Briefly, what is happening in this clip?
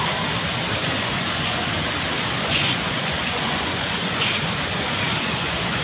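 Steady rush of a waterfall plunging into a gorge pool.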